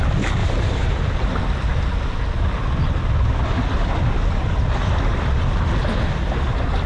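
Wind buffeting the microphone with a steady low rumble, over the wash of choppy sea against a small boat's hull.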